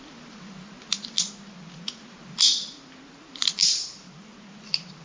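A handful of short, sharp clicks and scrapes, the two loudest near the middle, as a bear banger cartridge is worked onto a flare launcher that is warped and does not fit easily.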